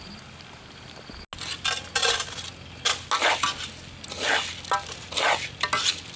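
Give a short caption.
Metal spoon and spatula scraping and stirring rice in an aluminium wok and scooping it into a pot.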